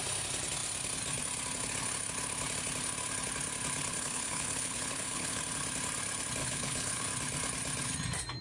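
Husqvarna 61 two-stroke chainsaw running at idle with its chain turning: the clutch is engaging at idle speed, which it should not. The engine runs steadily, then cuts off about eight seconds in.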